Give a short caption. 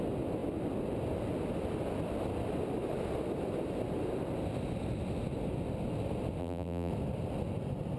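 Steady loud rumble of wind buffeting the GoPro microphone, mixed with the roll of longboard wheels on asphalt during a fast downhill run.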